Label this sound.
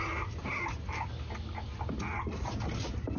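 puppy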